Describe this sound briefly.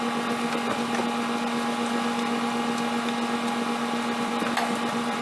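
A steady electrical hum over a faint hiss.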